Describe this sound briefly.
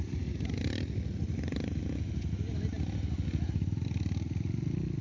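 Motorcycle engine running throughout, its pitch rising and falling as the throttle is worked.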